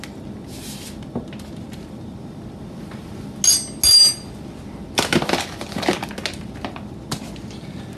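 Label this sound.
plastic bag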